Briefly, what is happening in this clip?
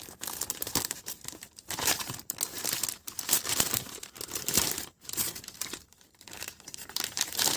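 Clear plastic packaging bag crinkling and rustling in irregular bursts, with short pauses, as it is pulled open by hand to take out a circuit board.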